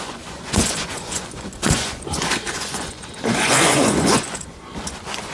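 The metal front zipper of an M65 field jacket being worked by hand: two sharp clicks a little over a second apart, then the zipper rasping along for about a second.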